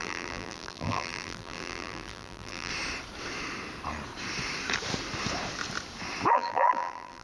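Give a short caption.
Small dog barking.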